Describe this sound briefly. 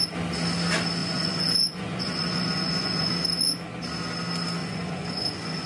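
Metal lathe turning a steel truck wheel-hub part.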